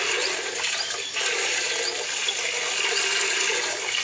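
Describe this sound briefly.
Streams of milk squirting into a steel bucket as a water buffalo is milked by hand, a steady rhythm of short hissing squirts.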